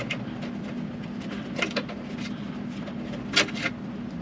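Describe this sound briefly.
Pliers working a spring clip off a steel clevis pin on a motorcycle's rear brake linkage.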